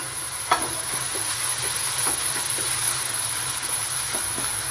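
Chopped onions and green chillies sizzling in hot oil in a non-stick kadai while a wooden spatula stirs them, with a sharp knock of the spatula against the pan right at the start and several lighter scrapes and taps after.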